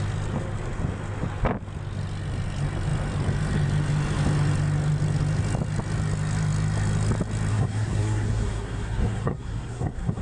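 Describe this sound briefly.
Bus engine running with a steady low hum, with road and wind noise, heard from inside the moving bus.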